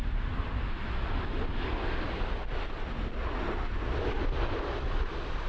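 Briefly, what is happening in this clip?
Jet engines of Boeing 737s landing, their noise running continuously and swelling as an aircraft flares and touches down, under heavy gusting wind rumble on the microphone.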